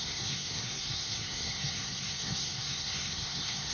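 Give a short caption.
Shredded cabbage sizzling and steaming in an open frying pan as it is stirred with a silicone spatula.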